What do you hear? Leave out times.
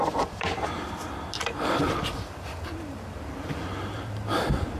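Irregular sharp knocks and clicks in an empty room.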